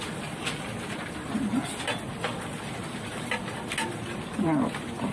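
Metal tongs clicking and tapping against a frying pan as frying chips are turned, a handful of sharp clicks spread a second or so apart over a faint steady hiss.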